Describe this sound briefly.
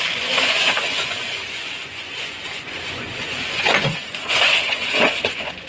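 Loose metal nuts, bolts and wrenches clinking and clattering in a plastic toolbox as gloved hands rummage through it, with plastic bags rustling. There are several sharp clinks.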